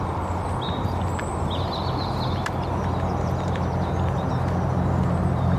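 Hoofbeats of a grey horse moving on a sand arena, with small birds chirping briefly and a single sharp click about two seconds in.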